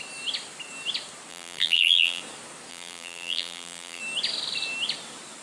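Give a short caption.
Sooty-headed bulbuls calling: short bright chirping notes repeat throughout.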